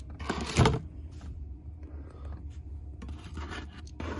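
A metal spoon scraping and knocking against a pie and its cardboard takeaway box, with one louder knock about a second in, over a low steady hum.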